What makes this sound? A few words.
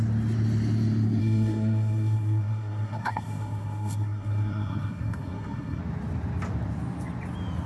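rooster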